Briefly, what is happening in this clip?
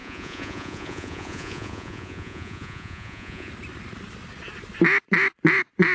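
A steady wash of wind noise.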